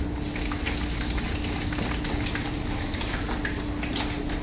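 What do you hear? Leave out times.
A thick yogurt-and-spice masala being stirred in a bowl: soft, faint wet stirring with scattered light clicks, over a steady low hum.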